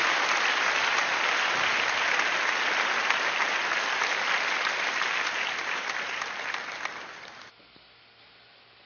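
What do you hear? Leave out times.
Audience applause.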